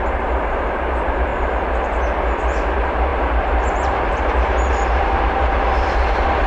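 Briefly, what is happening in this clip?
Twin-section 2TE10MK freight diesel locomotive approaching at the head of a freight train, its diesel engines running under power with a deep rumble that grows steadily louder as it nears.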